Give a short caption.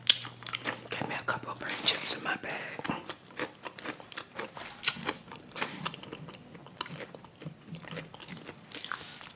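Close-miked chewing and crunching of a grilled hot pepper cheese sub with kettle-style potato chips inside: irregular crisp crunches and wet mouth clicks.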